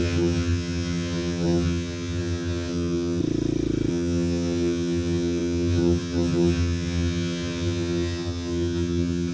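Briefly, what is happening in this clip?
Honda 400EX sport quad's engine running under throttle on a muddy trail ride, steady and loud.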